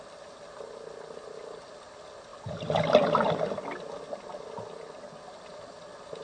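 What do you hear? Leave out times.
Scuba diver breathing through a regulator, heard underwater.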